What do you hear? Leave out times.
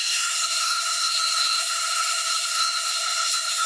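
Small vacuum-cleaner motor pushed to its limit, spinning above 80,000 RPM with a steady high-pitched whine.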